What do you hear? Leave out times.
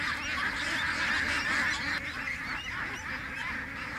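A large flock of domestic ducks quacking and chattering, many birds calling over one another without a break.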